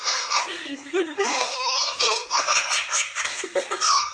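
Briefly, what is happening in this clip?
A baby laughing hard, in repeated high-pitched bursts of laughter.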